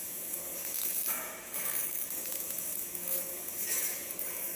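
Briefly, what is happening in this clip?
Metal workshop noise: scattered clanks and knocks of steel over a steady hiss and hum of machinery.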